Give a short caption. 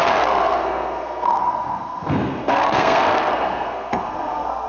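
Racquetball rally in an enclosed court: the ball is struck by racquets and smacks off the walls and floor.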